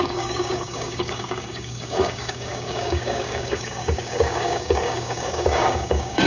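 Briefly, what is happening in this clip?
Water pouring from a glass carafe into the reservoir of an Amazon Basics 12-cup programmable coffee maker, a steady splashing pour into a machine left switched on and still hot.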